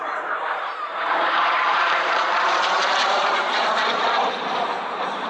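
Aero L-39 Albatros jet trainer flying past with its single turbofan engine running. The jet noise swells about a second in, holds loud for about three seconds, then eases off near the end.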